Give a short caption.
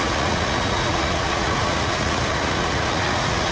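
Heavy maize-harvesting machinery running steadily.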